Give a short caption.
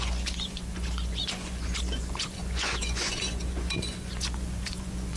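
People eating: chewing, smacking and crunching food, with many short irregular clicks, over a steady low hum.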